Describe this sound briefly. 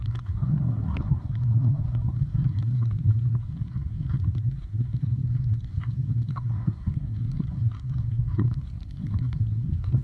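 Water moving around an underwater camera: a steady, muffled low rumble with scattered faint clicks.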